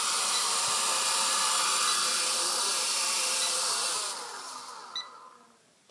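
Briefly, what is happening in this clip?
Blade SR 120 RC helicopter's electric motors and rotors running at a steady high whine in a hover.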